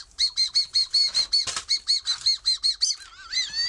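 Coris Fue Ramune whistle candy blown through the lips, giving a rapid string of short, high-pitched toots, about five a second. Near the end the toots give way to a wavering whistle that slides upward.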